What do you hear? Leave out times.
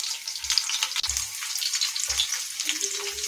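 Breadcrumb-coated taro (arbi) cutlets deep-frying in hot oil on a low flame: a steady sizzle thick with fine crackles. A few soft low thuds come and go underneath.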